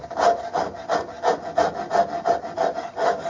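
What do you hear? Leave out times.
Hand file rasping across a walnut gunstock's pistol grip in quick, even strokes.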